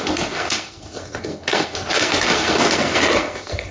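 Clear plastic bags crinkling and rustling as they are handled, coming and going several times.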